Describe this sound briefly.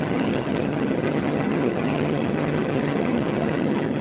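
Freight train hopper cars rolling past close by, a loud steady rumble of wheels with clickety-clack over rail joints.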